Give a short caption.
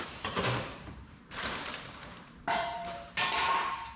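A cardboard parts box being torn open, with cardboard scraping and flaps knocking in a run of short bursts.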